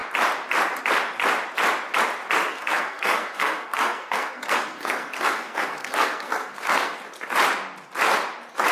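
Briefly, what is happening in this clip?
Audience applauding.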